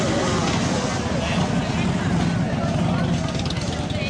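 A motorcycle engine running, its low rapid pulse steady throughout, with crowd chatter over it.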